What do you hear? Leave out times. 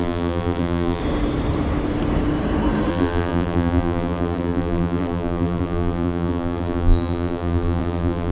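South Western Railway electric multiple-unit train moving along the platform, with a steady hum over running noise.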